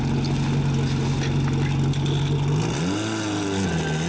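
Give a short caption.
Fire pump engine idling steadily.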